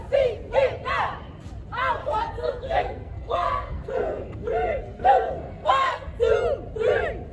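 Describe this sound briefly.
A cheerleading squad chanting a cheer in unison.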